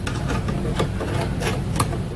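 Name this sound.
graphics card bracket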